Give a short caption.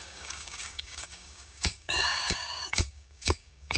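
A hand tool striking stone and Khorasan lime mortar.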